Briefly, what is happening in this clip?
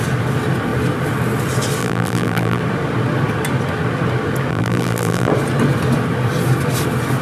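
Small metal carburetor parts and a screwdriver being handled and knocked against the bench: about half a dozen sharp clicks and taps scattered through, over a steady background hum.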